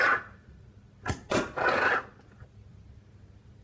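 Fingerboard clacking on a tabletop as ollies are popped and landed: a sharp clack near the start, then a light tap and a sharper clack about one and a half seconds in. Each clack is followed by a short rasp of the small wheels rolling on the table.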